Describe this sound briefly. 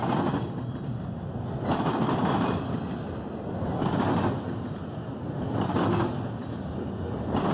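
Intermodal freight train passing at close range.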